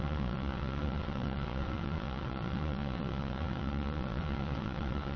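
Steady low rumble and hiss of commercial kitchen machinery running, with two faint ticks near the end.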